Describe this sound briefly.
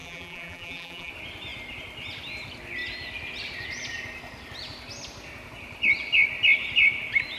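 Birds chirping in quick runs of short, sharp notes, in about four loud bouts, over a steady outdoor background.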